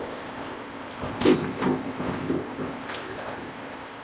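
Chairs being moved and set down on a wooden stage, with a few short knocks and scuffs about one and a half seconds in.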